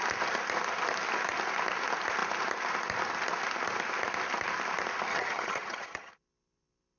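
A crowd applauding, a dense clatter of clapping with individual sharp claps standing out, which cuts off suddenly about six seconds in.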